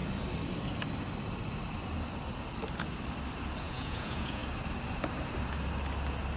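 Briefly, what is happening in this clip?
Cicadas singing in a continuous high-pitched drone, with a few brief bird calls.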